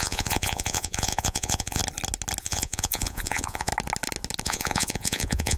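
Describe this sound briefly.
Fine white granules in a green plastic cup, pressed right against the microphone.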